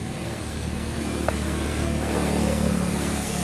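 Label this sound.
vehicle engine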